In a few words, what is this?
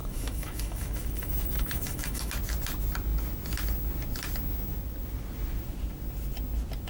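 handling noise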